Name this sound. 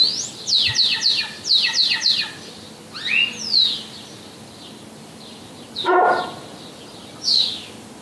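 dog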